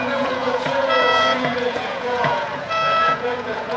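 Spectators shouting and cheering, with two short, steady horn blasts, one about a second in and one about three seconds in, the kind sounded as dragon boats cross the finish line.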